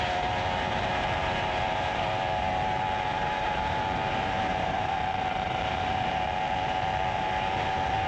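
Superbike engine running at a steady cruise, its pitch holding nearly constant, with wind rushing over the microphone.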